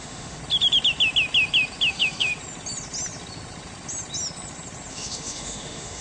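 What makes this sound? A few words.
bird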